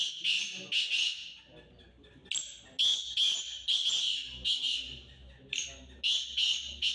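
Caged black francolins calling: three bouts of loud, high, harsh notes, each bout a quick run of several notes, with short gaps between them.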